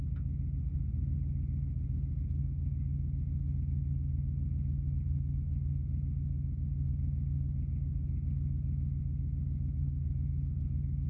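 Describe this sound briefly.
Pickup truck engine idling after a very cold start, a steady low rumble heard close to the exhaust.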